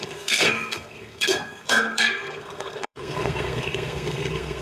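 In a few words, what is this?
mortar and pestle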